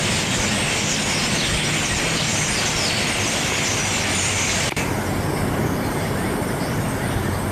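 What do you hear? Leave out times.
A large flock of small birds calling all at once, a dense chattering din.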